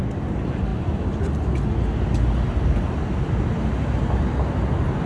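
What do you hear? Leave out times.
Steady city street traffic noise, a low rumble of road traffic.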